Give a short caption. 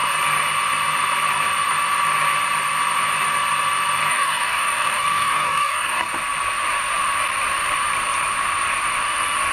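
Electric motor of a Philips hand mixer on its stand running steadily with a high whine, its beaters turning through cake batter.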